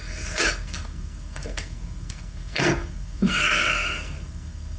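Tarot cards being handled and set down: two sharp taps, about half a second and nearly three seconds in, with a fainter tap between, then a soft hissing rustle a little after three and a half seconds.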